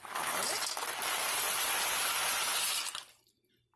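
Dry ziti poured from its cardboard box into a pot of boiling water: a loud clattering rush of hard pasta tubes lasting about three seconds, stopping suddenly.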